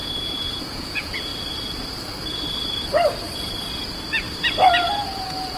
Santuario, Antioquia, Colombia - Natural soundscape Santuario
Field recording captured on the rural areas of Santuario, Antioquia, Colombia.
10:00 pm night, clear sky
Zoom H2n inner microphones in XY mode.
Recorder at ground level.